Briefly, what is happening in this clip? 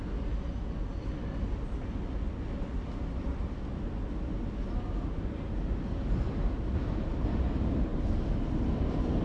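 Subway train approaching the platform through the tunnel, a steady rumble growing slowly louder as it nears.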